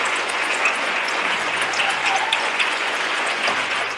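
A large audience applauding: dense, steady clapping that stops near the end.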